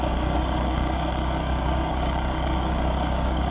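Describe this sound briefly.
Engine and road noise of a vehicle on the move, steady throughout.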